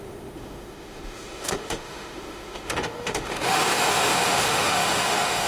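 Industrial sewing machine running steadily for about two and a half seconds as it stitches fabric, starting a little before the middle and stopping abruptly. A few light clicks and knocks of handling come before and after it.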